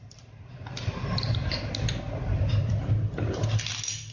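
Plastic LEGO bricks being handled and pressed together: scattered light clicks and rubbing that begin about half a second in.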